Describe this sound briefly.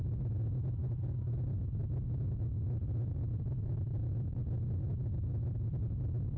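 A loud, steady low rumble that does not change.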